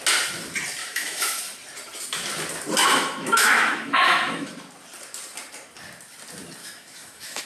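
Puppies yapping and yelping in play, a handful of short, sharp cries, loudest about three to four seconds in, among clicks and knocks of paws and a plastic hoop on a tile floor.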